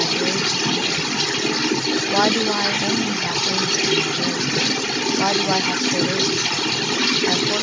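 Layered spoken affirmations, several voice tracks overlapping so the words blur together, under a steady rushing noise.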